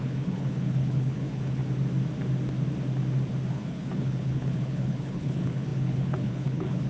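Steady low hum with an even hiss over it, unchanging throughout, and a few faint small clicks in the second half.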